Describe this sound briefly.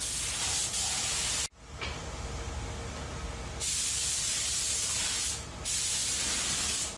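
Compressed-air gravity-feed paint spray gun spraying a coat of paint onto an engine block.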